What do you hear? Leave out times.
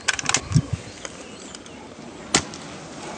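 Sparse sharp clicks and light knocks over a faint outdoor background.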